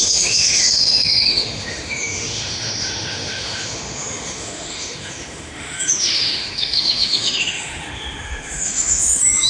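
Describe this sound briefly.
A chorus of songbirds singing.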